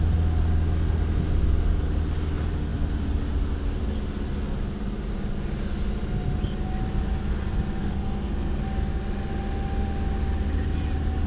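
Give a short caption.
Off-road 4x4 driving at a steady pace on firm beach sand, heard from inside the cabin: a continuous low engine and road drone with a faint whine that drifts slightly in pitch.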